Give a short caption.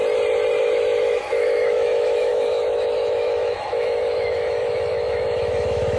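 Huina RC dump truck's electric drive running under a load of planks: a steady high whine, cut off briefly a few times.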